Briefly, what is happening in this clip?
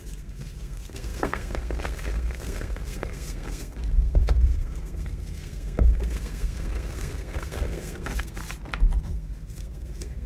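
Hands crushing and crumbling soft black reformed gym chalk blocks into powder: irregular crunches and crackles with the gritty rustle of chalk dust between the fingers.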